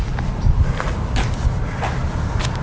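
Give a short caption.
Radio-controlled electric-wheelchair drive base of a mobile projection cart rolling off over pavement: a steady low rumble with irregular knocks and rattles from the cart's frame and wheels.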